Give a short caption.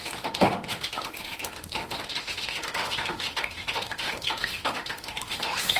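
Scattered light clicks and knocks of metal kitchen utensils handling chicken pieces.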